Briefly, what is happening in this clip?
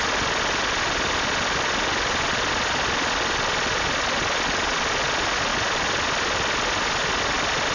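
A loud, steady, harsh hiss with a fast rough crackle through it, unchanging throughout: the masking noise of a subliminal track, under which the affirmations are hidden.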